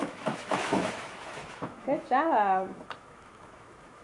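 A person's short vocal sound, falling in pitch, a little after two seconds in, with a few light clicks and taps before it and one sharp click just after.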